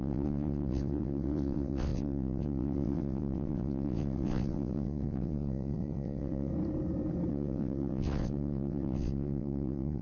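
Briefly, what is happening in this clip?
Motorcycle engine running steadily under way, recorded on the bike, with road and wind rush. A few short sharp knocks come now and then.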